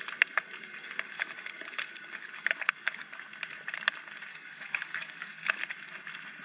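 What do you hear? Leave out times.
Underwater ambience recorded through a camera housing.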